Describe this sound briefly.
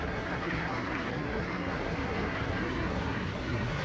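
Air rushing over the onboard camera of a Mini Arrow electric RC plane in flight, with the propeller motor running underneath.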